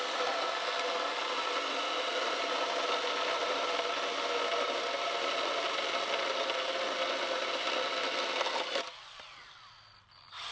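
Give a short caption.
Milwaukee M12 Fuel Hatchet 6-inch brushless cordless pruning saw cutting through a 4x6 timber: a steady motor whine over the rasp of the chain in wood.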